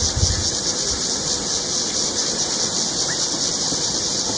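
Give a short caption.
Steady, high-pitched insect chorus with a fine, rapid pulse, unchanging throughout.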